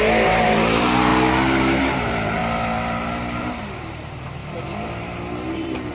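An off-road vehicle's engine revving hard as it ploughs through water-filled mud ruts. The pitch climbs and drops several times as the throttle is worked, with a hiss of water and mud spray in the first couple of seconds. The engine grows fainter and settles to a steadier note near the end.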